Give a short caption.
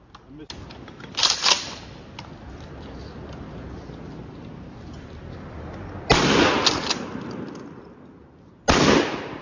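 12-gauge shotgun shots.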